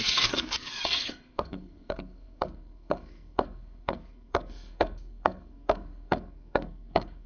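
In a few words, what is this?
tapping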